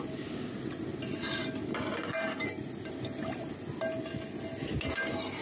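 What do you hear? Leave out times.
Milk poured into a hot steel pot of vermicelli browned in oil.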